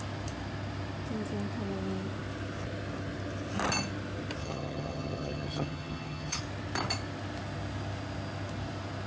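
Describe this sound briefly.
A metal spoon stirring and scooping beaten egg in a stainless steel bowl, with scattered sharp clinks of metal on metal.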